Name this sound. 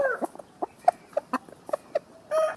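rooster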